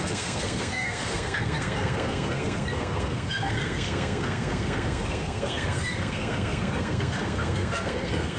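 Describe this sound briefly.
Container freight train rolling past behind Class 86 electric locomotives.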